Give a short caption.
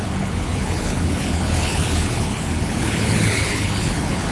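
Road traffic: cars and motorbikes driving past on a multi-lane road, a steady rush of tyres and engines that swells several times as vehicles go by.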